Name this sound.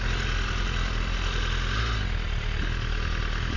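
motorcycle engine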